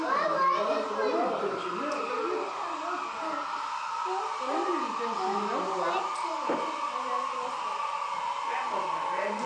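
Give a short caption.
Indistinct chatter of adults and small children talking in a room, no clear words, over a steady hum.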